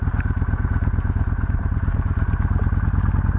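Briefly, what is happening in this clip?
Yamaha Bolt's 941 cc air-cooled V-twin engine running at low speed with a rapid, even beat, as the motorcycle rolls up across a wet gravel lot and comes to a stop.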